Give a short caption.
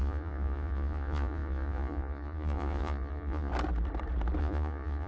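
A vehicle driving along a rough dirt track: a steady, loud engine-and-road rumble, with frequent sharp knocks and rattles as it jolts over the stony surface.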